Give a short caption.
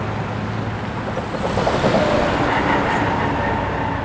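V8-type muscle car engines running as the cars drive past.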